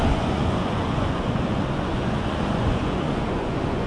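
Ocean surf breaking and washing up a sandy beach, with wind buffeting the microphone: a steady rushing noise with a low rumble.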